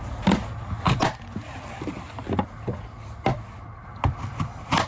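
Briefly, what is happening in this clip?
Kitchen knife cutting frozen apples into pieces on a board.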